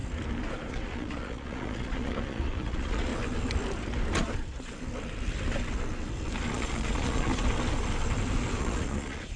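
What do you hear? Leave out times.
Full-suspension mountain bike running fast down a dirt downhill trail, heard from a chin-mounted camera: steady rumble of wind and tyres with knocks and clatter from the bike over bumps.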